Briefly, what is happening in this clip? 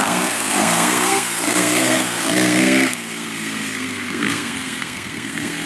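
Honda 400EX sport quad's single-cylinder four-stroke engine being ridden hard, revving up and easing off again and again, its pitch sweeping up and down, with quieter stretches as it runs farther off.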